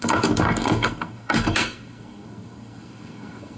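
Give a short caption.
Screwdriver clicking and rattling inside a drilled-out Kwikset deadbolt cylinder as it is worked to turn the lock open. Two bouts of quick clicks.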